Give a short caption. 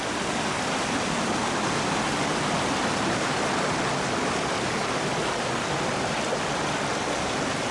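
Loud, steady roar of a waterfall and river rapids rushing over rocks.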